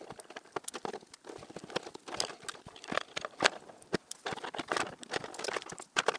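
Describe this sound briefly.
A precision screwdriver turning out small screws from the plastic battery housing of a Kiwi Design K4 Boost headset strap, with many small irregular clicks and ticks as the bit and screws knock against the plastic.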